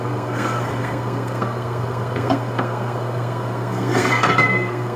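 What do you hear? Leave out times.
A fan hums steadily while a De Buyer carbon steel skillet scrapes and clinks against the cast-iron burner grate as it is shifted about.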